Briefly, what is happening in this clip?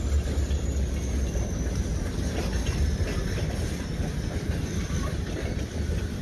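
Diesel freight train passing.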